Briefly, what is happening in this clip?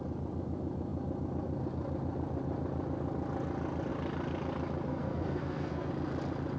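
Southern Region diesel-electric multiple unit ('Thumper') pulling away up a gradient, its English Electric diesel engine under power with a steady beat.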